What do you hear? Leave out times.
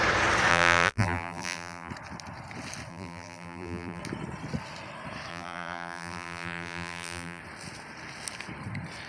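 An engine running steadily.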